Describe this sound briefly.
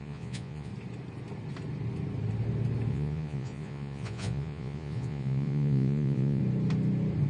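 Car engine and road noise heard from inside the cabin while driving in city traffic, swelling and easing with speed, with occasional light clicks and rattles.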